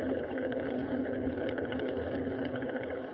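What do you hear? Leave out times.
Steady rush of wind and road noise on a Garmin Virb action camera's microphone as it is carried along a paved street on a bicycle.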